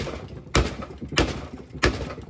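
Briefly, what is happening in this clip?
Hammer blows on the head of a claw hammer whose claw is hooked behind the old pinion oil seal of a rear-axle differential, driving the seal out.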